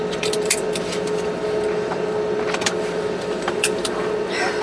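Cabin sound of an Airbus A320neo taxiing with its CFM LEAP-1A engines at idle: a steady hum, broken by a few sharp clicks and rattles.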